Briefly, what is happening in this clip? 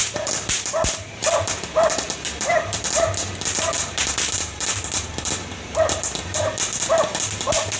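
Fountain firework spraying sparks, with many irregular sharp crackling pops. A dog barks repeatedly in short barks alongside it.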